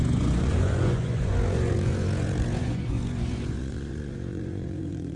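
Three-wheeled ATV engine revving up and easing off twice, its pitch climbing over the first second and again around three seconds in, then settling lower.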